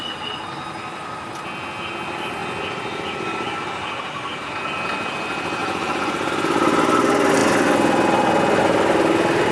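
A motor running and drawing nearer, growing steadily louder and loudest over the last few seconds.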